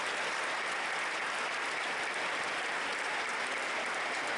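Audience applauding: dense, steady clapping from many hands in a hall.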